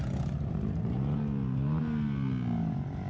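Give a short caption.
Off-road motorcycle engines running on a dirt race track.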